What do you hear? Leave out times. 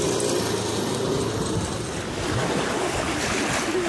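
Small waves washing onto a pebble beach.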